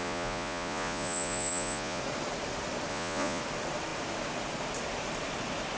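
A short burst of very high-pitched insect chirping about a second in, over a steady outdoor hiss, followed by two faint ticks.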